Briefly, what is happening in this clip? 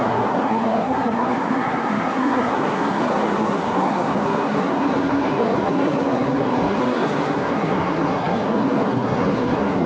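Electric multiple-unit trains running past close by.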